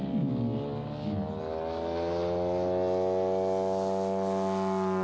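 Half-scale Sukhoi Su-26 model's 400cc petrol engine and propeller running at high power in flight. The note wavers up and down for the first second and a half, then holds strong and steady with a slow rise in pitch, and starts to fall in pitch and loudness at the very end as the plane passes.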